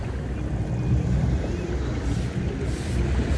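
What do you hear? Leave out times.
Surf washing up a sandy beach, with a steady low rumble of wind on the microphone.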